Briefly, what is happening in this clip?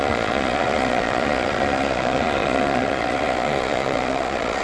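JCB tracked excavator's diesel engine running at a steady working speed while it digs.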